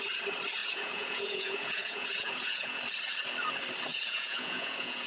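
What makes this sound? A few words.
wood lathe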